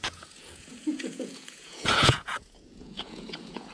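A person chewing a bite of grilled, overnight-dried surf smelt: small wet mouth clicks, a faint closed-mouth hum about a second in, and a short louder rustle a little past halfway.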